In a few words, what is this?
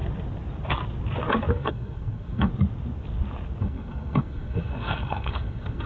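footsteps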